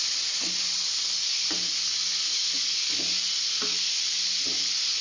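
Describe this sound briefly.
Loud, steady sizzling as chopped green beans, potatoes and carrots fry in hot oil and tempered spices in a kadai.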